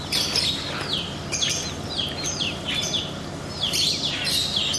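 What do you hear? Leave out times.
Ducklings peeping: a busy, continuous run of short high peeps, each falling in pitch, over a steady low hum.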